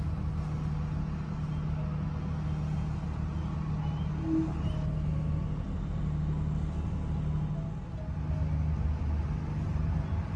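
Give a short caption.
Diesel commuter train heard from inside the carriage.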